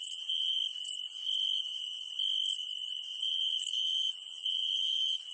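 Insects calling: a steady high-pitched trill that swells and fades irregularly, with a brief, sharp, higher chirp about every second.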